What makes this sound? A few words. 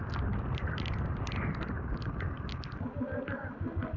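motorcycle engine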